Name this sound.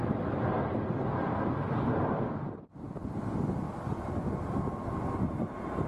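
jet airliner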